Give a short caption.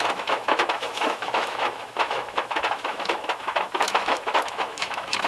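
Heavy rain pattering on a VW Beetle's metal roof, heard from inside the car.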